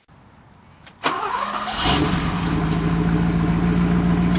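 A power-tool motor driving a 1979 Triumph Spitfire differential through its pinion starts about a second in. It spins up within a second to a steady hum as the ring gear and carrier turn together.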